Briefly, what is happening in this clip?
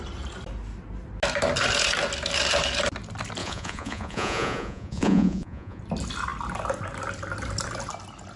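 Liquid being poured into a large plastic drinking bottle and into glasses, in a few separate pours.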